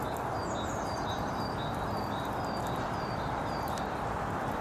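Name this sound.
songbird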